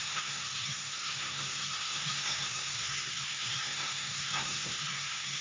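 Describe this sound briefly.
Chopped vegetables (peas, carrots, onion, capsicum) sizzling steadily in oil in a kadhai as they are sautéed, with a few soft scrapes of a spatula stirring them.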